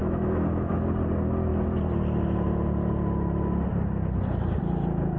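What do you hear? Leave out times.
Go-kart engine running hard, heard close up on board, its pitch rising and falling as the kart speeds up and slows through the corners.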